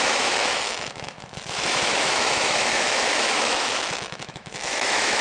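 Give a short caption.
Firework display.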